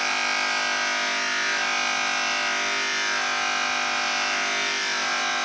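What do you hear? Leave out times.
Corded electric hair clipper buzzing steadily as it runs through hair.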